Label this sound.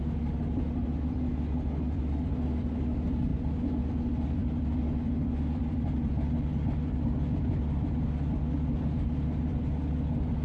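tank engine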